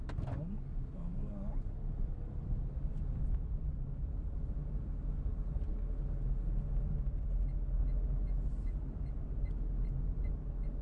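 Steady low rumble of a car's engine and tyres, heard from inside the cabin while driving along a town street.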